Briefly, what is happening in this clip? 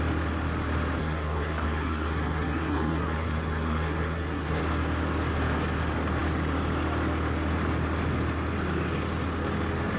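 Steady engine and road noise heard from inside a moving vehicle, with a strong low hum and an even rushing noise.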